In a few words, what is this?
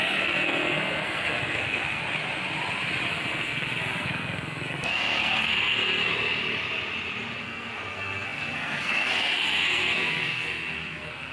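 traffic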